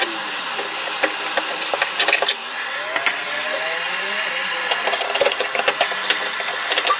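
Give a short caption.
Handheld gas-canister blowtorch hissing steadily as it heats underseal on a car's underbody to soften it, with irregular scrapes and clicks of a hand scraper working the softened underseal off the steel.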